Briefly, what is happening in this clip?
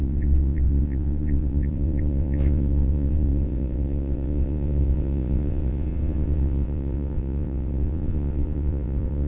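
Steady low rumble of a car's road and engine noise heard inside the cabin while driving. A light, evenly spaced ticking.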